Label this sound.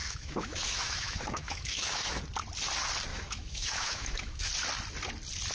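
water splashing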